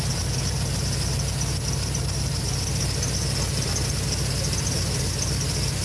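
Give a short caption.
ERA AC Cobra replica's V8 engine running steadily with the car under way.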